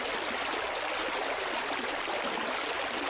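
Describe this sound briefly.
River rapids rushing over rocks.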